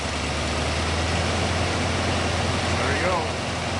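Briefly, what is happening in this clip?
Dodge truck's 318 V8, fitted with a new aftermarket four-barrel carburettor, running.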